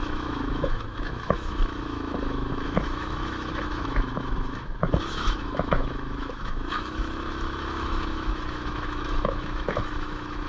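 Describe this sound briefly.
Yamaha Serow 225's single-cylinder four-stroke engine pulling up a rough, rutted track, its note repeatedly rising and falling with the throttle. Knocks and rattles come through it as the bike bumps over the ground.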